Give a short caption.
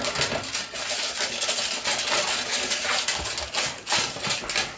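Bernese mountain dog eating from a stainless steel bowl, the metal bowl clattering continually as it feeds.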